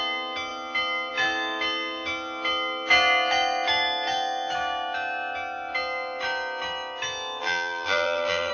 Beffroi de Bergues - Département du Nord
Maître carillonneur : Mr Jacques Martel
France métropolitaine, France, 13 June 2020, 11:00